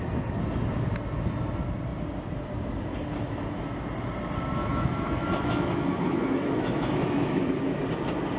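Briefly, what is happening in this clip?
Porto Metro Eurotram light-rail vehicle running past on street track: a steady rumble of wheels on rails, with faint rising and falling whines and a few sharp clicks.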